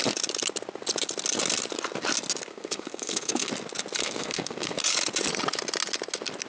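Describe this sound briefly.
Handling noise of a PC being assembled: rapid clicks, rattles and rustles as gloved hands work bundled power-supply cables and slide a power supply into a metal computer case.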